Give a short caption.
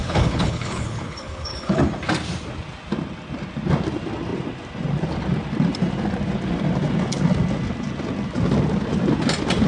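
A Peterbilt 310 garbage truck with a Heil Formula 5000 rear loader runs with a steady engine drone and a whine from its hydraulics while blue recycling carts are lifted on the tipper.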